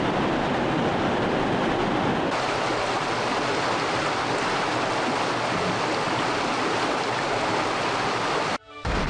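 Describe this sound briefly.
Small mountain stream running over a rocky bed close by, a steady rush of water.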